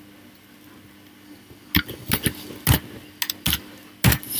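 Computer keyboard keys tapped about seven times, starting about two seconds in, as a number is typed in.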